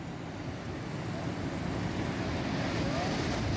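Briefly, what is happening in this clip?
Steady outdoor rushing of wind and distant surf, fading in from silence and growing steadily louder.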